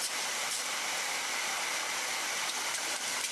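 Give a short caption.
Gernep roll-fed labelling machine running steadily: an even mechanical whir with fine rapid ticking as PET bottles pass through.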